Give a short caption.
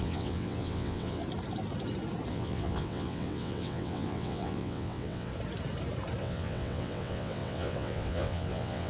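Steady, even outdoor noise like trickling or running water.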